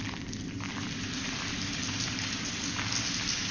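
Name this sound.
dripping water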